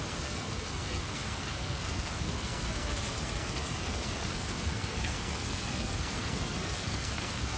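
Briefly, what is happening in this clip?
Heavy rain falling in a steady hiss.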